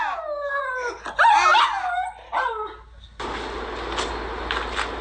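A French bulldog howling along with a crying toddler, in wavering wails that slide down in pitch and break into shorter yelps and whines. About three seconds in, this cuts off abruptly to a steady rushing noise.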